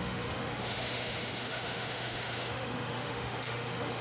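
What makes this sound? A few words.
electric motor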